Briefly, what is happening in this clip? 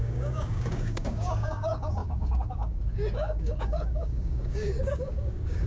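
Citroën C15 van's engine and road noise, a steady low drone heard from inside the cabin while driving.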